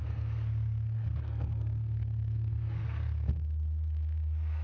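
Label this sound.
rumble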